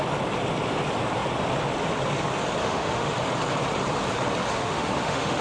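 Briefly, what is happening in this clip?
Mountain stream rushing over rocks, a loud, steady roar of running water close to the microphone.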